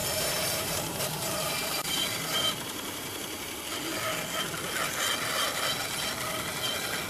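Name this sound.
power tool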